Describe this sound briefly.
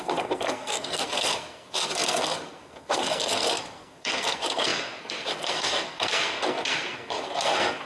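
String being pulled hand over hand through cable trunking in a wall.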